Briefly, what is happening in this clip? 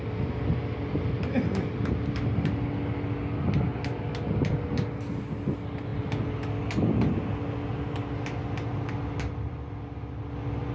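Auto repair shop background noise.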